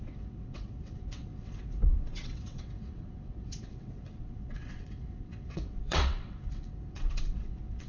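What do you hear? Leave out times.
Trading cards being handled and slid into thin plastic penny sleeves: soft rustling and small clicks of card and plastic, with about six sharper taps and knocks against the table spread through it.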